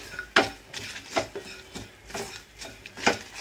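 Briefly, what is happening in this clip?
Spatula scraping and knocking against a non-stick pan as sautéed onions and spices are stirred.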